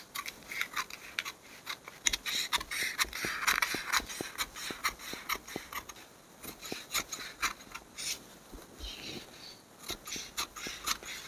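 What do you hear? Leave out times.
Scissors cutting through blouse fabric: runs of quick snips and blade rasping, broken by short pauses as the cloth is repositioned.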